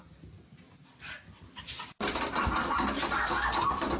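A dog panting rapidly. It starts suddenly about two seconds in, after a quiet stretch.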